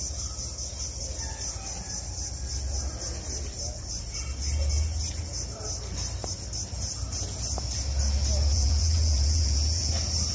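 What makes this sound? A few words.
insects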